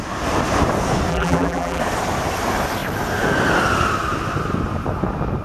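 An Amtrak train hauled by an ACS-64 electric locomotive passes close at speed, a steady loud rush of wheels on rail and displaced air. A whine rises and fades about halfway through. Wind buffets the microphone throughout.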